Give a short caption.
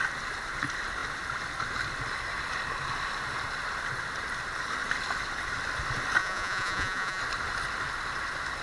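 River water rushing steadily over rapids around a small inflatable paddle boat, with a few brief sharp splashes or knocks scattered through.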